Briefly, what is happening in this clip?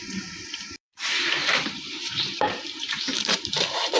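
Sliced onions sizzling loudly in hot oil in an aluminium pot. In between, a knife cuts tomatoes on a wooden board in a run of sharp, separate taps.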